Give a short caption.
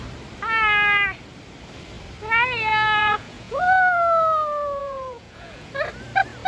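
Beluga whale vocalising in air: a series of mewing, whistle-like calls, one long falling whistle.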